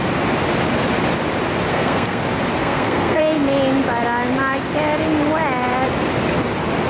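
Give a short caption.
Artificial rain in an indoor rain-room attraction, a steady downpour of water from ceiling nozzles splashing onto the floor grating, with an even hiss that doesn't let up.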